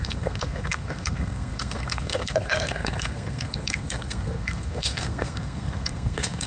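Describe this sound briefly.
A boy eating boiled mud clams: close chewing and mouth smacks with many sharp, irregular clicks.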